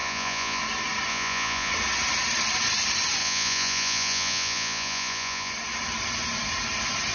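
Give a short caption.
Hunslet Austerity 0-6-0ST saddle-tank steam locomotive pulling away.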